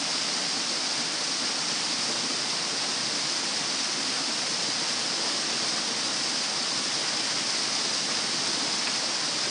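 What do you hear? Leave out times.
Forest ambience of insects.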